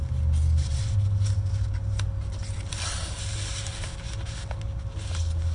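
Paper rustling and small clicks as stiff paper tags and cards are handled and slid into a paper pocket of a handmade journal, with a soft rustle about three seconds in, over a steady low hum.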